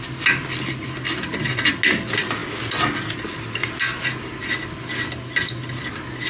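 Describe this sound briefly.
Steel wrench clinking and tapping against the front brake caliper's guide-pin bolts as they are worked loose: a long run of irregular sharp metallic clicks and clinks, with a faint low hum underneath.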